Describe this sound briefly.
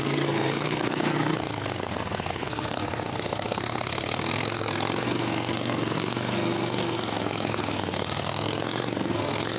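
V-twin motorcycle engine revving up and down over and over as the bike claws up a wet grassy slope with its rear tyre slipping.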